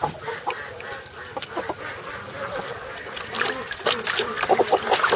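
Chickens clucking and squawking in a pen, with a flurry of short clicks and knocks in the second half.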